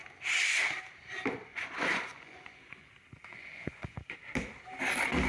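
Handling noises of a laptop screen extender and its folding stand: short rustles, light clicks and soft knocks, with the loudest knock and rustle near the end.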